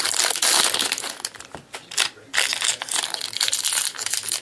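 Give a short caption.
Foil wrappers of trading card packs crinkling as they are handled and opened, a continuous run of irregular rustles and crackles.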